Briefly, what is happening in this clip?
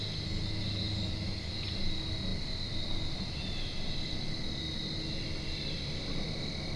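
Steady chorus of crickets, a continuous high trill, over a low rumble.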